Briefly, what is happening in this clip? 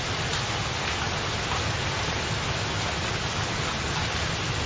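Steady rain, an even hiss with no breaks, thunder or separate impacts standing out.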